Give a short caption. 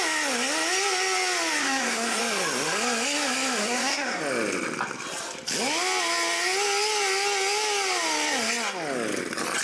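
Small pneumatic cut-off tool with a cutting disc grinding into a sheet-steel inner rocker panel. The air motor's whine sags and recovers again and again as the disc bites, over a hiss of air.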